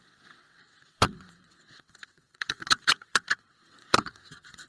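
Sharp knocks and clanks inside the race truck's cab: one loud knock about a second in, a quick run of five or six around three seconds in, and one more just after four seconds, over a faint steady hiss.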